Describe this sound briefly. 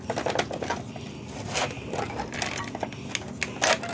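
Cardboard toy box being forced open by hand: scattered scrapes, taps and rubbing of the packaging, with short clicks throughout.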